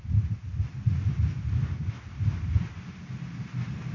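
Low, uneven rumble of background noise with a faint hiss above it, and no speech.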